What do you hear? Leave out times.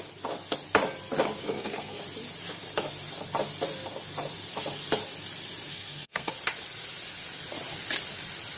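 Grated cucumber and chopped tomato sautéing on high flame in a kadhai with oil and butter: a steady sizzle, with a steel spatula scraping and clicking against the pan as the mixture is stirred.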